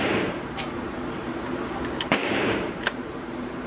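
Several gunshots echoing in an indoor shooting range. The loudest crack comes right at the start, and further sharp reports follow about a second in, twice close together around two seconds in, and again near three seconds. A steady hum of the range runs underneath.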